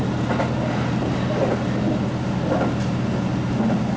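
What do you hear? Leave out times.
A train running along the rails, its wheels clicking over rail joints.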